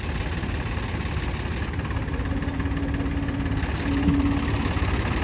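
Tractor diesel engine idling steadily, a low even running sound.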